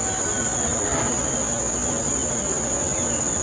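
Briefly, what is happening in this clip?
Steady, high-pitched insect chorus droning without a break.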